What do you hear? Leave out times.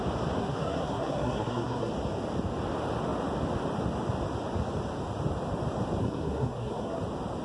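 Lake Michigan surf breaking and washing onto a sandy beach.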